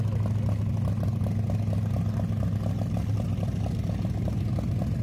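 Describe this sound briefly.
Vintage dragster engine running loudly at a steady idle.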